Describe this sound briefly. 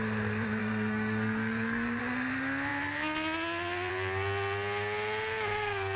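Honda supersport race motorcycle's engine heard from onboard at high revs, with wind rush.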